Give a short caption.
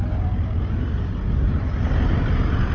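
Four-wheel-drive vehicle driving along, a steady low rumble of engine and tyres.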